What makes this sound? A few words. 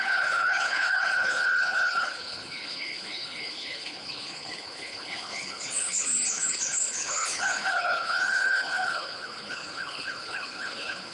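rooster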